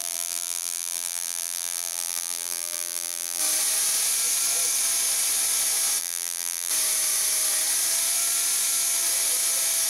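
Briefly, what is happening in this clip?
Elliptical manway cover machine running and cutting a metal manway cover: a steady motor whine over a constant hiss.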